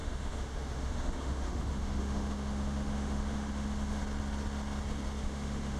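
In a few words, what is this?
motorcycle engine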